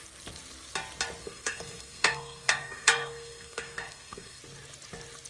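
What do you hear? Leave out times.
Butter melting and sizzling in a stainless steel pot while it is stirred, with a high hiss throughout. The stirring spoon knocks against the pot many times, each knock leaving a short metallic ring.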